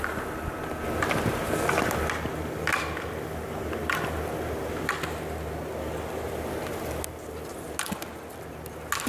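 Slalom racer's skis scraping and carving over packed snow, with a series of sharp clacks roughly once a second as the slalom gate poles are struck.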